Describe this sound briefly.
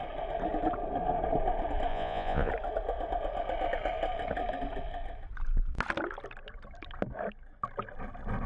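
Muffled rushing and gurgling water heard through a GoPro's underwater housing as it is towed through the sea.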